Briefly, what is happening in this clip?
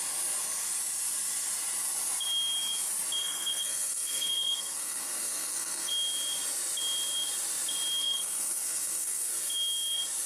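Oxy-acetylene torch flame hissing steadily on a copper pipe joint being brazed with 15% silver solder.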